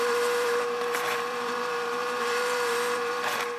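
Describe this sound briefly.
A series of knocks and taps as wooden bench parts are handled and fitted, with one heavier thump. Next comes a brief burst from a cordless impact driver driving a pocket-hole screw.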